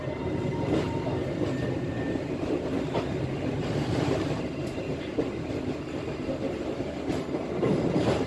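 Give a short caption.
A passenger train running slowly, heard from inside its cab: a steady rolling rumble with the wheels clicking and knocking over rail joints and through a set of points.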